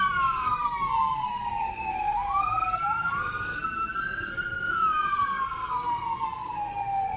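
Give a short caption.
Several police patrol car sirens sounding together.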